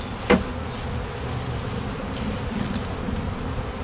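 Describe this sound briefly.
Swarm of honeybees buzzing steadily in the air as a bee package is shaken out over a hive.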